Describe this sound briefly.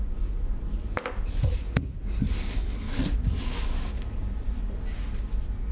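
Hand carving of a woodblock: a small carving tool cutting and scraping the wood.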